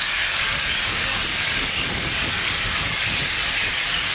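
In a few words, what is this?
steam locomotive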